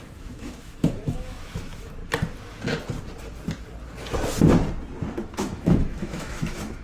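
Sealed cardboard case being opened by hand: knocks, scrapes and rustles of cardboard as the flaps are pulled back. The loudest scrape of cardboard comes about halfway through.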